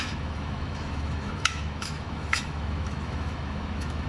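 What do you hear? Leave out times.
Scattered light clicks and clinks of a portable camping gas stove and its packaging being handled, over a steady low hum.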